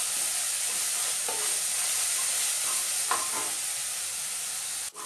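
Chopped onion sizzling in refined oil and butter in a non-stick kadai, being lightly fried and stirred with a wooden spatula that scrapes across the pan now and then. The sound drops out for an instant near the end.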